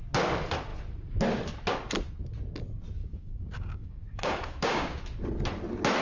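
Gunfire on a shooting range: a dozen or so sharp gunshots at irregular intervals, some in quick pairs, each with a short echo. A steady low rumble runs underneath.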